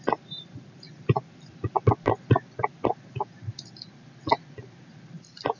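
Typing on a phone's touchscreen keyboard: a string of short, irregular taps, about a dozen, bunched most closely around the middle.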